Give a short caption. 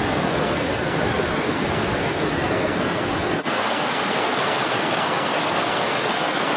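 Steady rush of a waterfall and a small cascade pouring over rocks into a pool.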